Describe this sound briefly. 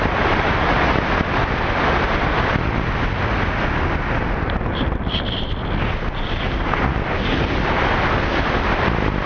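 Steady rush of airflow buffeting the onboard camera's microphone on a radio-controlled slope glider in flight, with no motor.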